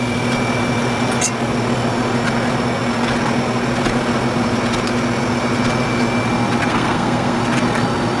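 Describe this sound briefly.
Steady mechanical hum of a motor or fan.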